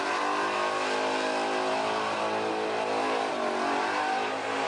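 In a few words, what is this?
truck engine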